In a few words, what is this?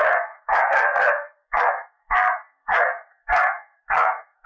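dog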